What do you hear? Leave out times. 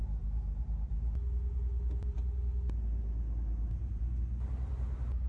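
Classic Mercedes-Benz engine running slowly and steadily with a low rumble, with a few sharp clicks from the gear lever.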